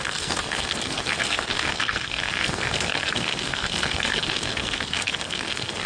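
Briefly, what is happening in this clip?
Hot oil sizzling and crackling hard around eggs frying in green bell pepper rings in a pan over a wood fire.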